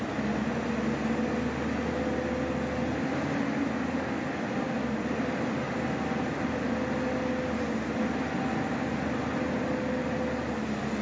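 A JingGong JG230Z wheeled material handler running steadily, a continuous machine hum with a held whine over it as the boom and log grapple move.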